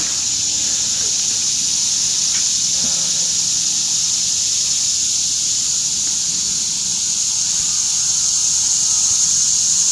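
Steady, high-pitched chorus of insects from the surrounding woods, with one sharp click just after the start.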